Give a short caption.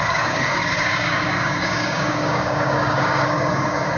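CLAAS Lexion 570+ combine harvester running steadily while harvesting wheat: a steady engine drone under the broad noise of the working machine.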